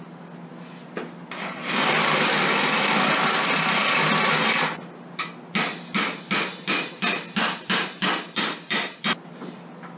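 Electric drill running steadily for about three seconds as it bores a hole through a wooden spar. Then a claw hammer drives a metal bolt into the wood with about a dozen quick blows, a faint metallic ring under them.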